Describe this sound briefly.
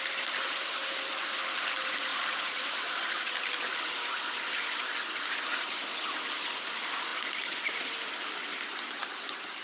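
A 5-inch gauge model of a Class 52 Western diesel locomotive running along the track: a steady rushing of wheels on rail, with a faint whine that slowly drops in pitch and a few light clicks from the running gear.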